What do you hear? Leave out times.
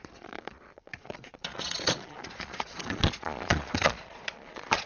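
Thin plastic toy packaging being handled and pulled apart: irregular crinkling, crackling and clicking.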